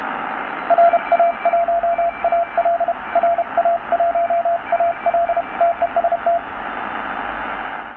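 Morse code (CW) on the 80 m amateur band from the speaker of a Tecsun PL-600 shortwave radio in SSB mode: a keyed tone of dots and dashes over steady band hiss, with a fainter second Morse signal higher up. The radio is modified with a resistor on its audio IC to cure audio distortion. The hiss drops out briefly near the end.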